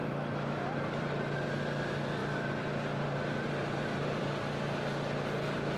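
Steady background noise with a low, even hum and no distinct events.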